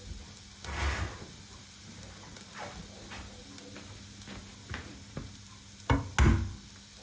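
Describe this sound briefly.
Food sizzling in a frying pan, with a utensil knocking on the pan now and then.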